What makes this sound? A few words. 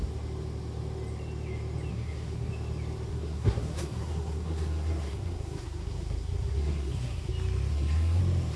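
engine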